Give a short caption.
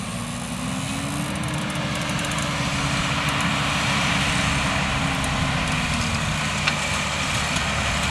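New Holland T8.360's FPT Cursor 9 six-cylinder diesel (8.7 litres) working under load while the tractor pulls a three-furrow reversible plough. The engine note dips and recovers several times.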